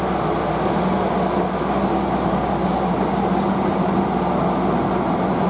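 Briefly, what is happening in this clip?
Passenger train carriages rolling slowly past.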